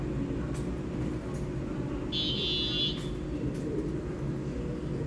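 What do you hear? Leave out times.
Steady low hum of a TRA EMU3000 electric multiple unit standing at the platform before departure.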